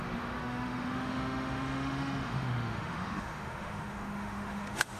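An iron striking a golf ball: one sharp click near the end, over a steady low engine hum in the background.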